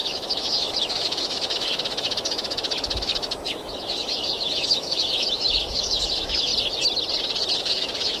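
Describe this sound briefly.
Small birds chirping in a dense, continuous chatter of high, rapid calls.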